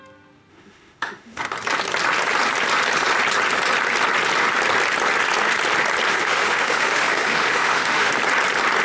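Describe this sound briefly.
Audience applauding.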